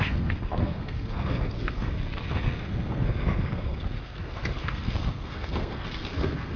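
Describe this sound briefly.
Wind buffeting the microphone over the rumble of mountain bike tyres on a stony, gravelly trail, with frequent sharp rattles and knocks from the bike jolting over rocks.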